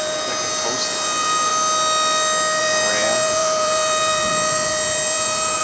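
Dump-box hoist's hydraulic pump motor running with a steady, high whine while it raises the dump bed of a 1991 Ford F350 dump truck.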